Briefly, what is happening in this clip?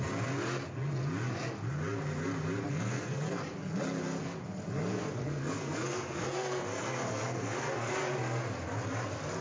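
Monster truck engine revving hard again and again.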